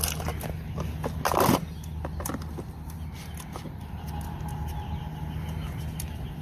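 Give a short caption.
Plastic tackle box being handled: small metal tackle clicking and rattling in the tray compartments.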